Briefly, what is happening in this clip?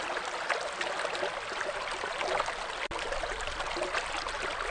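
Shallow rocky stream running over and between boulders in small riffles: a steady rush and babble of water.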